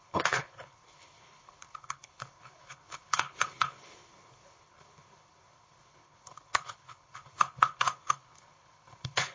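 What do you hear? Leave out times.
Small metal clicks and taps in irregular clusters from tweezers and a screwdriver working the tiny screws and brackets inside an opened iPhone 6.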